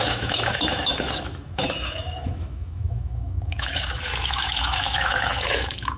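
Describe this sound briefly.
A utensil stirring and scraping in a mixing bowl, with clinks against the bowl, in four spells of mixing separated by short pauses.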